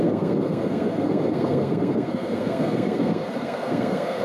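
Steady rumbling noise of an LNER InterCity 225 train standing at the platform, with wind buffeting the microphone.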